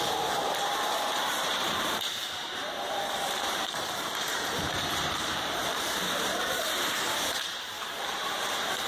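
Ice hockey play in a rink: skates scraping the ice and sticks and puck clacking over a steady spread of spectator chatter, with a few sharp knocks.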